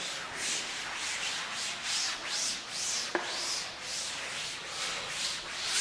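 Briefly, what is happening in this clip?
A cloth wiping chalk off a chalkboard in quick, repeated back-and-forth strokes.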